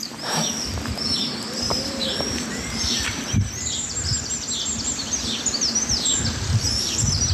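A flock of swallows calling overhead: many short, high chirps that sweep up and down and overlap without pause. A single sharp knock about three and a half seconds in is the loudest sound, and a low rumble comes in near the end.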